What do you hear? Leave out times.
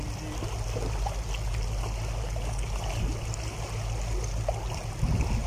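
Small sea waves lapping and trickling over shore rocks, with a steady low rumble underneath and scattered small splashes.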